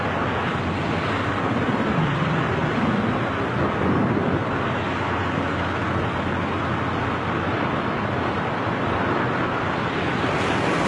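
Steady rushing wind of skydiving freefall, air roaring past the jumpers' camera microphones.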